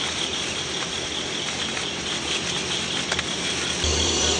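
Steady outdoor background hiss with a faint high steady hum, broken by a few light clicks and knocks of camp-kitchen things being handled.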